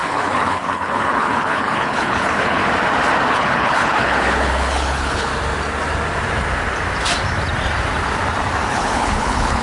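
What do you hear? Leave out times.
Steady rushing noise and low rumble of a vehicle in motion, coming in suddenly.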